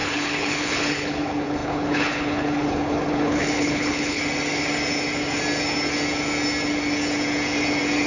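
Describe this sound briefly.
Foam splitting machine running steadily while slicing memory foam into thin 2 mm sheets: a constant hum under a noisy whirr.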